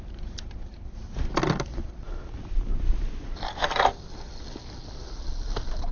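Close rustling and scraping from gloved hands handling fishing line, rod and reel, with two louder scrapes about one and a half and three and a half seconds in, over a low rumble.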